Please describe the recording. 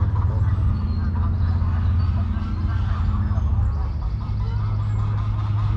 Soundscapes > Nature
A recording at Wolseley nature Reserve.